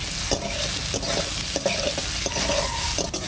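Potato wedges sizzling in hot oil in an aluminium karahi while a metal spatula stirs them, scraping against the pan about every half second to second. The sizzle eases slightly near the end.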